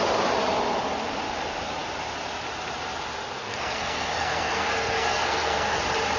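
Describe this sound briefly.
Motor-vehicle traffic noise: two vehicles swell up and fade away as they pass.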